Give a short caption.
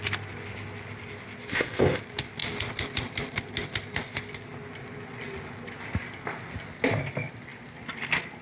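A plastic sieve being shaken and tapped to sift flour and cocoa powder into a bowl.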